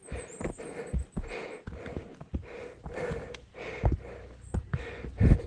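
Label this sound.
footsteps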